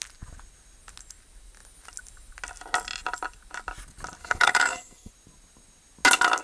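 Small plastic toy figures being handled, clicking and clinking against each other. There are a few faint clicks at first, then several loud clattery bursts in the second half.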